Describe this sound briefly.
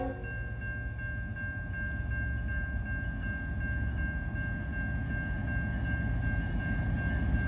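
A level-crossing warning bell rings steadily as a freight train's diesel locomotive approaches, its rumble growing louder.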